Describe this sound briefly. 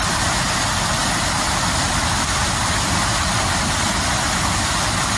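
Water jets of an illuminated decorative fountain splashing down into the basin: a continuous, even hiss of falling water.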